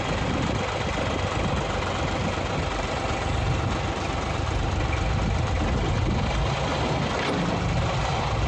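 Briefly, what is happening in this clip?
Engine of a John Deere backhoe loader running, its level rising and falling as the operator works the loader and moves the machine, with a few sharper peaks along the way.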